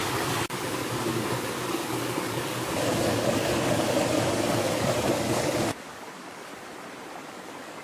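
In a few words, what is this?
stream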